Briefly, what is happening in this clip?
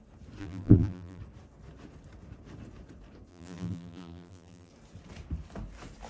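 Spatula stirring and folding a thick sour cream and starch batter in a bowl: soft wet scraping and squelching, with a few sharp knocks of the spatula against the bowl's side.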